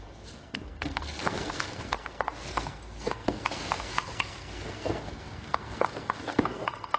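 Spatula scraping out a ceramic bowl held over a stainless-steel mixer bowl, the two bowls and the spatula clinking and knocking together in a quick irregular run of light taps with brief ringing.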